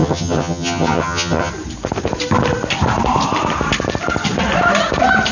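Footsteps on a concrete walkway, a quick irregular run of hard taps, with indistinct voices in the background from about halfway through.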